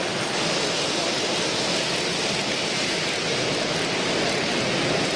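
Steady rushing rattle of an HO scale camera car's wheels rolling along the model railway track, heard close up.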